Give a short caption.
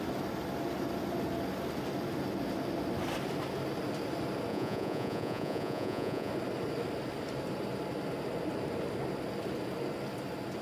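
Cabin noise of a Boeing 787-9 during takeoff.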